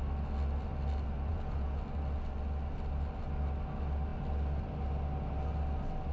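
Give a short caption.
Steady engine rumble heard from inside a moving bus, with a faint constant whine above it.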